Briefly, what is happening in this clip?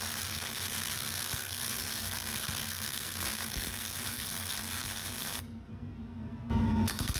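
MIG welder arc crackling and sizzling steadily as a bead is run, with spatter.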